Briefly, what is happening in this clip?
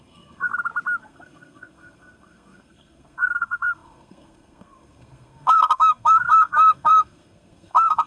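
Zebra dove (local Indonesian perkutut) cooing.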